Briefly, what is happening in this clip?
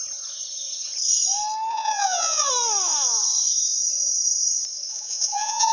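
A wild animal's call: one drawn-out note that slides down in pitch.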